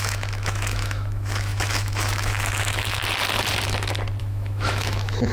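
Plastic packaging and a paper envelope crinkling and rustling as a parcel is opened and its contents unwrapped, loudest in the middle. A short laugh near the end.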